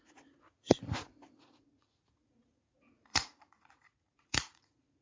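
Two sharp plastic clicks a little over a second apart from the slide switch on an electric heated sheet's hand controller being moved.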